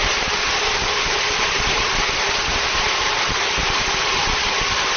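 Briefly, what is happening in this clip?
Vertical high-speed film slitting-rewinding machine running steadily: a constant hiss of film winding onto the rolls over a steady motor hum.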